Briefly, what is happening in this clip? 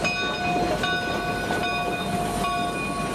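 CP 2816, a 1930 H1b class 4-6-4 Hudson steam locomotive, approaching with its steam hiss and running noise growing steadily louder.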